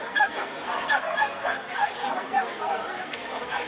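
A small dog, a dachshund, yapping in a quick run of high barks, about three a second, loudest at the start, over crowd chatter.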